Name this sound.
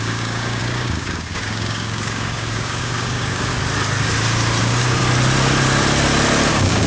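ATV engine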